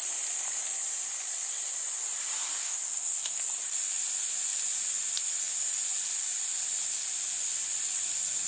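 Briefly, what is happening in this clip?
Steady hiss of a wood fire and an aluminium camp cooker of soup simmering on it, with a few light clicks and clinks as the cooker is lifted off by its wire handle.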